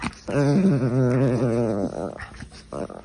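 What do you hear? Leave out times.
Small dogs play-fighting.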